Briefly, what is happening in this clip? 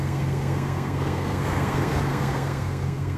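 Surf breaking and washing over a sandy beach.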